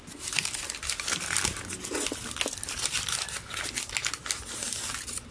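Paper burger wrapper crinkling and rustling as it is handled and folded by hand, in a dense run of irregular crackles.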